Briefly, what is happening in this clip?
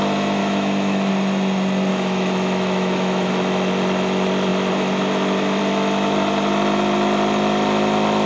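Suzuki GSX-S150's single-cylinder four-stroke engine running through its stock exhaust, a steady engine note whose pitch drifts gently down and back up.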